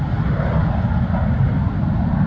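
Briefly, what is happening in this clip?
Military fighter jet flying past.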